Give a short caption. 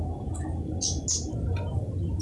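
Flowerpecker (burung cabai, kemade) singing.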